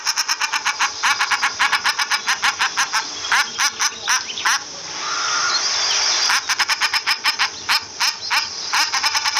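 Common shelduck calling: a fast run of short, sharp, repeated call notes, about eight a second. The run breaks off for a second or two a little past the middle, then resumes.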